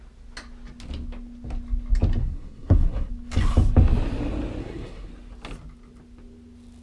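Camera handling noise: a run of knocks and clicks, then a loud rubbing rush about three and a half seconds in as the camera body brushes against a surface, all over a steady low hum.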